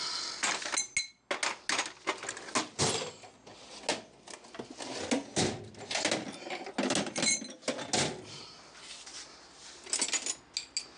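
Irregular metal clanks and knocks of wrenches and sockets working on the top bellhousing bolts between the engine and the transmission, some strikes ringing briefly. A quick cluster of sharper clicks comes near the end.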